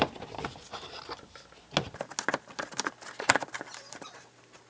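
Plastic fog light housing clicking and knocking against the BMW E46 bumper as it is pushed into its opening by hand: a series of short sharp taps, bunched and loudest around two to three and a half seconds in, then quieter.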